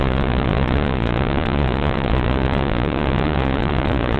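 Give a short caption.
Loud, steady hiss of static from an analog FPV video link's audio channel, with a faint low hum coming and going underneath.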